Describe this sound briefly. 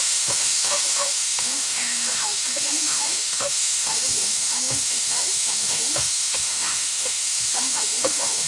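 Sliced pork sizzling in hot oil in a nonstick wok, with a steady hiss, while a spatula stirs it, scraping and tapping against the pan; a few sharper taps stand out.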